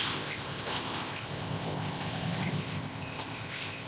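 A low, steady engine hum, with a brief high chirp about two seconds in.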